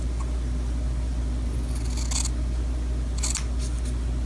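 Small scissors cutting through a pad of Japanese cotton: a soft slicing hiss about two seconds in, then one sharp click of the blades closing about three and a half seconds in.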